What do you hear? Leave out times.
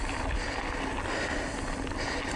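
Bike tyres rolling and crunching over a rough gravel dirt road, with irregular rattles and knocks from the bike jolting over bumps and a low rumble of wind on the microphone.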